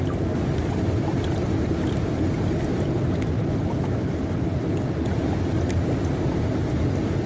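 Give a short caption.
Shallow creek water running steadily.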